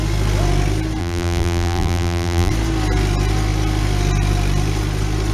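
Kubota 7040 tractor's diesel engine running steadily under load while pulling a three-furrow plough through the soil.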